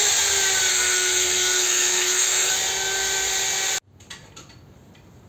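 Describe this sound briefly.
A machine's motor runs with a steady hum and a high whine, its pitch wavering slightly, cut off abruptly several times.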